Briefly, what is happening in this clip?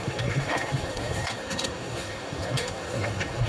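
Scattered small metallic clicks and taps of a screwdriver turning screws and of small parts being handled on a GEC 64d telephone bell set during reassembly, over a low steady hum.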